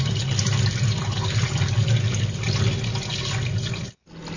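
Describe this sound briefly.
Cloudy rinse water from soaked rice and lentils poured from a steel bowl into a stainless-steel sink, splashing onto the drain.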